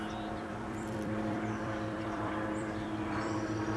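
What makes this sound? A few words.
engine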